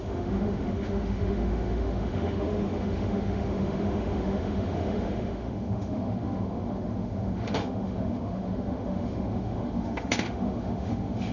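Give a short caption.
Bench grinder motor running with a steady hum.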